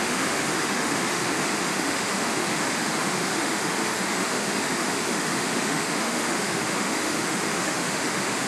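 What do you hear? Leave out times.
Steady rushing of a whitewater cascade on a mountain river, heard close. A fainter rush opens it.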